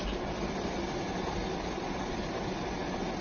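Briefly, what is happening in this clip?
Restaurant kitchen noise: the steady drone of the extractor hood and wok burners, with scattered clinks and clatter of a metal ladle, pans and foil trays.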